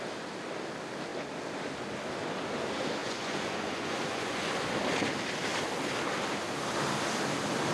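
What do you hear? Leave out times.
Ocean waves washing and breaking, with wind buffeting the microphone.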